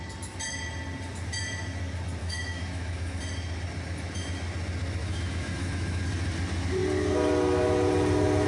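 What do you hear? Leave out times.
An Amtrak push-pull train coming into the station.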